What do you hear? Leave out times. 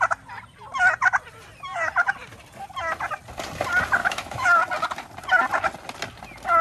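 A flock of chickens and turkeys calling at feeding time, with a turkey gobbling among clucking hens.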